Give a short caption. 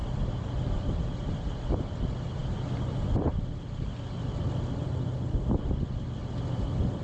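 Toyota Land Cruiser FZJ80's 4.5-litre inline-six idling steadily, heard from inside the cab, with wind noise on the microphone.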